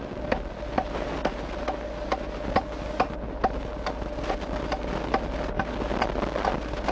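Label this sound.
adze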